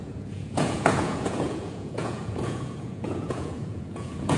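Badminton rally: rackets striking a shuttlecock back and forth, a rapid series of sharp hits and thuds, about ten in under five seconds. The hits echo in a large sports hall.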